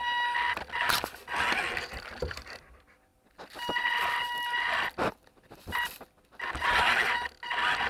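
Small electric motor and gears of a 1/24-scale remote-control truck whining in bursts as it drives and stops, picked up by a camera riding on the truck, with knocks and scrapes as it bumps about. The whine drops out about two and a half seconds in and again about five and a half seconds in.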